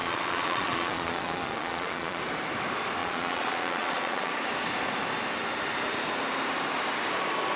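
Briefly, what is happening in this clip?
Surf and wind on the shore mixed with the running engine of a MAN military truck driving off a landing craft's ramp onto the sand.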